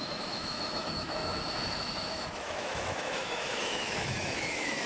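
Losi LMT electric RC monster truck on a 3S battery, its brushless motor whining at speed over tyre noise on pavement. The high whine holds steady for about two seconds, breaks off, and later falls in pitch as the truck slows.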